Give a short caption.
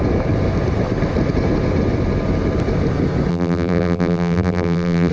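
Outboard motor running at speed on a planing boat, with the rush of the wake and wind buffeting the microphone.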